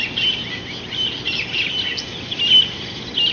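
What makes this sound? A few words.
bird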